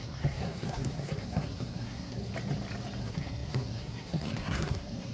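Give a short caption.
Fork stirring hush puppy batter in a plastic bowl.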